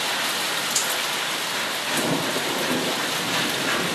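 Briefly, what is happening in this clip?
Steady rain during a night thunderstorm, with scattered sharp drips striking nearby surfaces and low rumbles of thunder at times.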